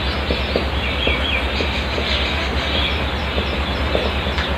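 Marker writing on a whiteboard: faint scratches and small ticks over a steady low hum, with some faint high chirps.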